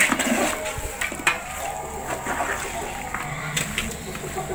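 Metal ladle stirring chicken masala in a large metal pot, with a few separate clinks and scrapes of the ladle against the pot.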